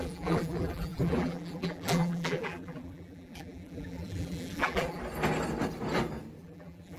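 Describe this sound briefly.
Caterpillar D7 bulldozer at work.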